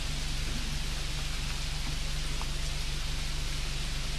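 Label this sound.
background noise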